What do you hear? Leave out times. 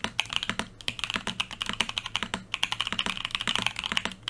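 Fast, continuous typing on an F1-88 mechanical keyboard with an aluminium plate, fitted with Musetsu (Snow Fog) switches lubed on housings and springs: a dense stream of keystroke clacks, broken by a few brief pauses.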